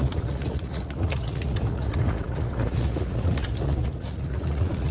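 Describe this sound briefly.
Vehicle driving slowly on a gravel track, heard from inside the cabin: a steady low engine and tyre rumble, with scattered small clicks and crackles from stones under the tyres.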